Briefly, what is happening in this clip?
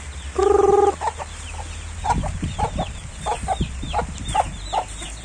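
Chickens clucking.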